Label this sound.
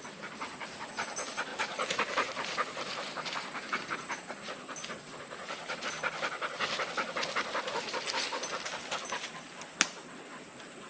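dog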